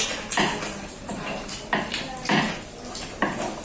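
People slurping chow mein noodles with chopsticks, about five short slurps in four seconds.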